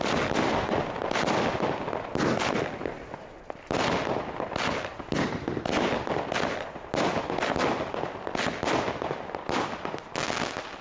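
Katan Spaceman small consumer fireworks battery firing: a fast, continuous run of shots launching and bursting with sharp pops and bangs. There is a brief lull about three seconds in, and it fades just before the end.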